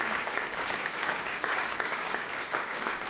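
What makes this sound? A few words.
applause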